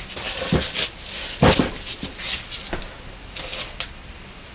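A small machine vise with a cast body being handled and turned over on the workbench: several separate light knocks and clunks of metal against the bench, the loudest about one and a half seconds in.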